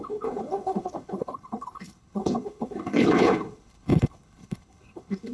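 Chickens clucking in a run of short calls, with one louder, longer call about three seconds in and a few more clucks near the end.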